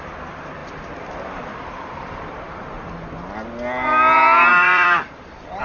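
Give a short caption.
Domestic cats in a standoff, yowling: two long, low, wavering yowls.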